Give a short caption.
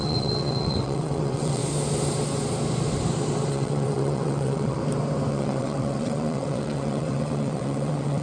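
Steady hum of a standing ED4M electric train's onboard machinery.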